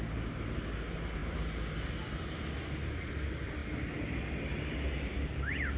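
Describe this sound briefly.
City street traffic.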